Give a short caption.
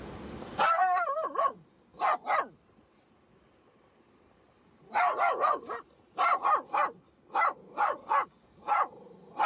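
Small terrier-type dog barking repeatedly inside a parked car's cabin, about fifteen sharp barks in bursts, after being left alone with the word "stay".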